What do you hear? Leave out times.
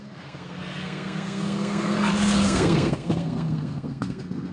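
Rally cars racing past one after another on a closed stage, their engines revving hard and rising and falling in pitch through quick gear changes.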